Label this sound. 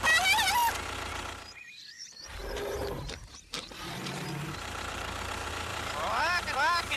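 tractor engine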